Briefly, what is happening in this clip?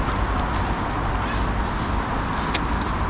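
Footsteps on pavement as a person walks a dog on a leash, over a steady low rumble, with a few faint light ticks.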